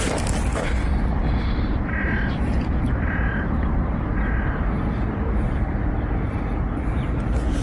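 A crow cawing three times, about a second apart, over a steady low background rumble.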